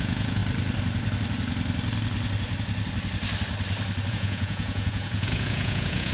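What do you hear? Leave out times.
ATV engines running steadily, one idling.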